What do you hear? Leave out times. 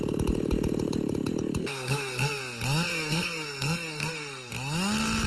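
Two-stroke chainsaw at full throttle.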